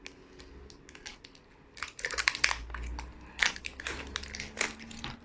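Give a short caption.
Plastic tamper band being picked at and torn off a sauce bottle's cap by hand.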